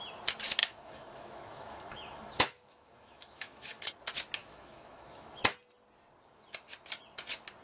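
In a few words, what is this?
air rifle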